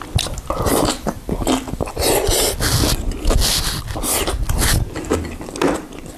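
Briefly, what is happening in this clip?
A person chewing and crunching kimchi and rice: a dense run of rapid, wet, crisp crunches and mouth clicks.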